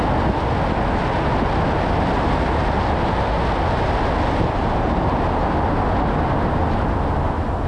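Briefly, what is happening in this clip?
Steady road noise of a car driving through a road tunnel: tyres on the road and the engine making a continuous low rumble.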